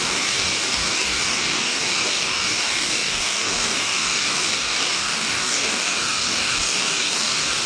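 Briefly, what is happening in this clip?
4-8-2 colliery steam locomotive hissing as steam escapes around its cylinders while it moves slowly.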